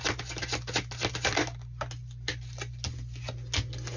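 Tarot cards being shuffled by hand: a rapid run of small card clicks for about the first second and a half, then a few scattered single clicks as cards are drawn and laid down.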